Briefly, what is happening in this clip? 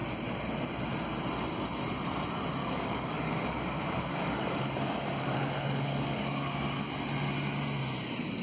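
Red diesel multiple unit passing close by.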